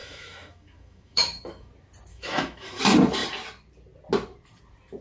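Metal spoons and chopsticks clinking and knocking against bowls and a metal serving tray while eating: several separate clinks, one with a short ring, the loudest about three seconds in.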